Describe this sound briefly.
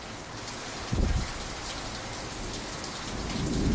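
Heavy rain falling steadily.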